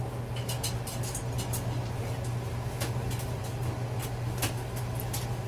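Blue-and-gold macaw bathing in a water bowl: quick splashes and wing flutters as it dips and flaps its wet wings, a scatter of short sharp splashes from about half a second in. A steady low hum runs underneath.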